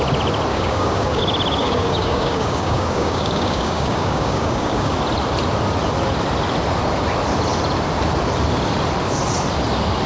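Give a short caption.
Steady background hiss with a few faint, short high chirps scattered through it.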